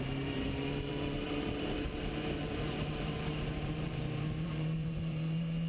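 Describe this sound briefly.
Suzuki GSX-R750 motorcycle engine running steadily under way at town speed.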